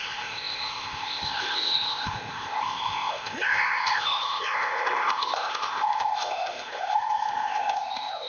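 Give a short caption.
Indoor volleyball play: the ball being served and struck, with players' and spectators' voices calling out.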